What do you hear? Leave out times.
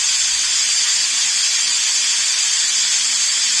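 Heavy rain mixed with small hail falling on the ground, a steady dense hiss.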